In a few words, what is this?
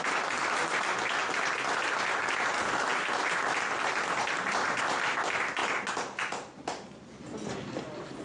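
applause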